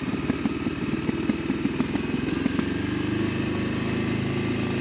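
Voge motorcycle engine running at low revs on a downhill, with uneven firing pulses, then settling into a steadier, slightly rising drone about three seconds in.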